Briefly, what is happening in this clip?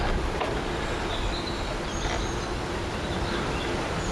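Outdoor ambience with scattered short bird chirps.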